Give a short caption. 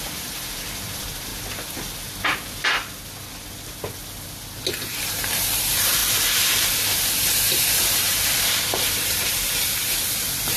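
Minced pork sizzling in oil in a wok, with a few sharp taps of a utensil against the pan as chopped bell peppers are added.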